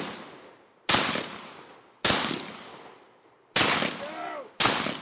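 Semi-automatic bullpup shotgun firing five shots, each a sharp blast with a ring that dies away over about a second. The shots come roughly a second apart, with a longer pause before the fourth.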